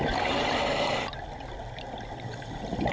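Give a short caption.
Scuba regulator exhaust.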